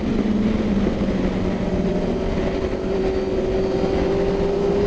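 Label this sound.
motorcycle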